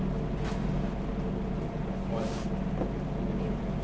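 A steady low mechanical hum of machinery running in the room, with two faint, brief rustles, one near the start and one past the middle.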